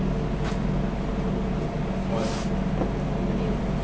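A steady low mechanical hum of machinery running in the room, with two faint, brief rustles, one near the start and one past the middle.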